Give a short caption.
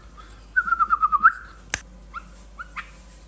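White-eared bulbul singing short warbled phrases, each a quick wavering trill.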